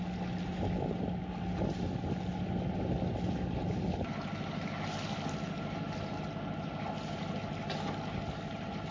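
Sailboat's inboard diesel engine running steadily at low revs, about 1300–1400 rpm, pushing the boat along under power. Its tone changes slightly about halfway through.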